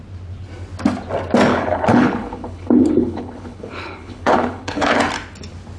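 Porcelain dishes and a teacup set down on a wooden table, about six sharp knocks and clinks.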